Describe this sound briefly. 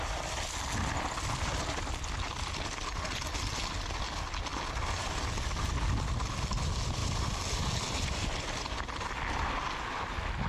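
Mountain bike descending loose rocky gravel, heard through an action camera: a steady rush of wind on the microphone with the tyres crunching over stones and the bike rattling.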